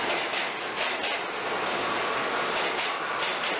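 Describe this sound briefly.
New York City subway train running alongside an underground station platform: a steady loud rumble of the moving cars, with scattered sharp clicks as the wheels clatter over the rails.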